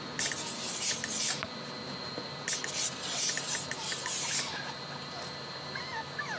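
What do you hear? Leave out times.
Steam iron hissing in three bursts of steam as it is pressed over the cloth.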